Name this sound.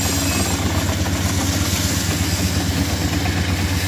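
freight train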